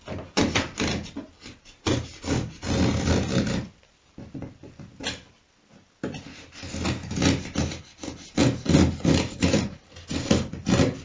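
Utility knife blade slicing and scraping along the edge of fiberglass cloth in partly cured epoxy. It comes as a run of short rasping strokes with brief pauses about three and a half and five and a half seconds in. The epoxy is not fully cured, so the cloth cuts easily.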